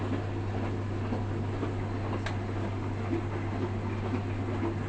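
Front-loading washing machine running with a steady low hum, with a single sharp click about two and a half seconds in.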